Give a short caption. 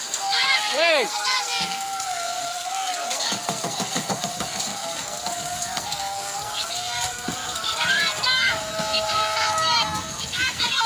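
Children shouting, calling and squealing in a waterpark pool, with long drawn-out yells and many short high-pitched cries. There is some splashing water underneath.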